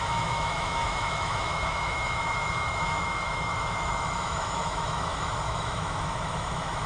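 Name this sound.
jet engine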